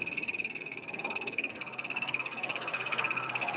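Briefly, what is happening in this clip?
Toyota 3.4 L V6 idling just after start-up, with a fast, even rattling knock. It sounded like a rod knock but comes from a cracked flex plate at the rear of the engine.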